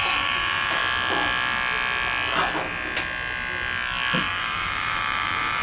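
Electric hair clipper running with a steady buzz.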